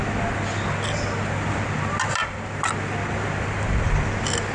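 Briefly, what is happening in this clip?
Low steady hiss of a gas stove burning under a covered aluminium pot.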